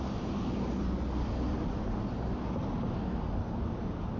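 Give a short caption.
Wind rushing over the microphone of a bicycle-mounted camera while riding, with a steady low rumble that swells and fades, over the noise of city traffic.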